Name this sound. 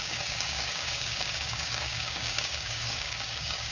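frying food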